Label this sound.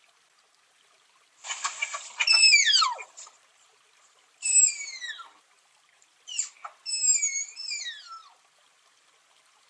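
tapir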